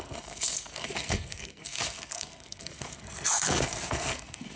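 Crinkly packaging rustling and crackling as it is handled and opened, in several short bursts, the longest and loudest about three seconds in.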